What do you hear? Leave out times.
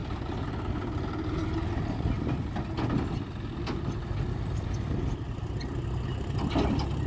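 Tractor diesel engine running steadily as it pulls an empty tipping trailer over rough, muddy ground, with a few knocks and rattles from the trailer.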